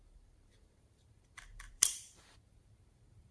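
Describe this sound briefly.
Small plastic cosmetic bottles and their caps clicking as they are capped and handled.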